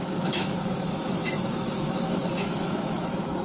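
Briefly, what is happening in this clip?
A steady mechanical drone, like an engine or machine running, with a few sharp metallic taps and clicks.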